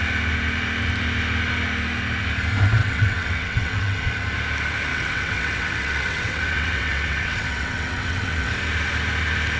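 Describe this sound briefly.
Quad bike (ATV) engine running steadily while riding through shallow floodwater, with water splashing off the tyres.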